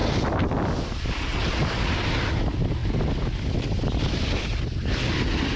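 Wind buffeting a pole-mounted action camera's microphone as a snowboard slides over packed snow. The hiss of the board on the snow swells and fades with the turns, over a steady deep rumble.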